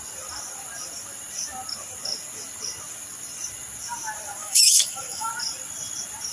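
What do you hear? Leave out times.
Crickets chirring steadily, a continuous high-pitched pulsing trill.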